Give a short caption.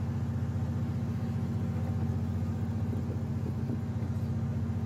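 Fishing boat's engine running steadily: a constant low drone that holds the same pitch throughout.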